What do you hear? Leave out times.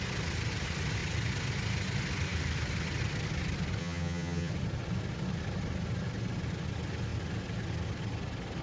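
High-pressure water jets of a touchless car wash spraying against the car, heard from inside the cabin.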